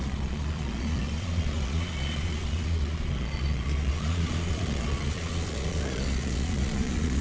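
A steady, low outdoor rumble with no distinct event standing out.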